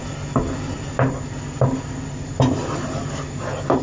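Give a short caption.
A dal ghotni (hand masher) knocking against the bottom and sides of a cooking pot as thick haleem is churned, mashing the cooked mutton into fine shreds.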